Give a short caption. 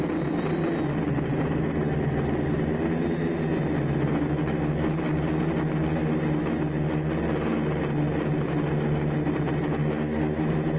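DJI F450 quadcopter's four Xaircraft brushless motors and 10-inch propellers, heard close from the onboard camera: a loud, steady hum whose pitch drifts slightly up and down as the throttle changes.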